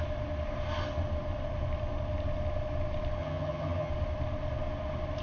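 Lancia Delta HF Turbo heard from inside the cabin while cruising at a steady speed: an even engine drone over low road and tyre rumble.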